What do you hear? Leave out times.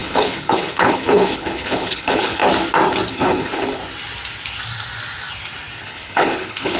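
Carrot sticks shallow-frying in oil in a nonstick pan with a low sizzle, while a wooden spatula scrapes and turns them in a run of short strokes.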